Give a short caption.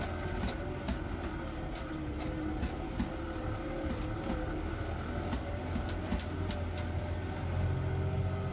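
New Holland 6556S tractor's diesel engine running steadily under load while it tows a tine harrow across the field, heard from inside the cab.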